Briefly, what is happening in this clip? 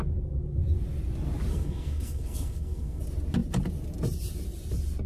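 A car's engine running at low speed, heard from inside the cabin as the car is reversed a short way in a parking lot. The rumble is steady.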